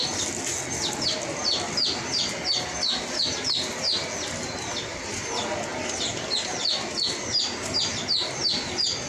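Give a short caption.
A bird chirping over and over.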